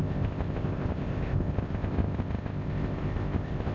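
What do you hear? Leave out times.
Wind buffeting an action camera's microphone on a moving Honda Forza 350 scooter: a loud, steady rush of wind noise with the scooter's riding noise beneath it.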